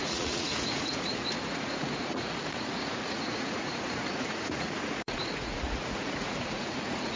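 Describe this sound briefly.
Outdoor ambience.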